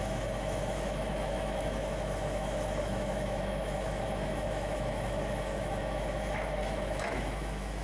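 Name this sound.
sliding chalkboard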